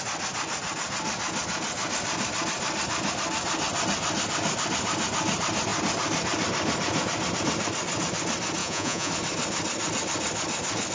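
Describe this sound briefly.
Historic 1947 horizontal frame saw cutting a log, its single reciprocating blade rasping steadily through the wood with the machine running.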